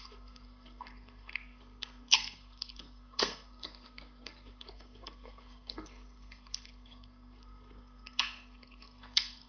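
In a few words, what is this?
chewing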